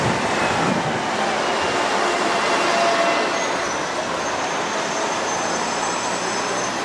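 City buses moving at a bus stop amid street traffic: a steady mix of diesel engine noise and road hiss. Faint high-pitched whines come in about three and a half seconds in and last a few seconds.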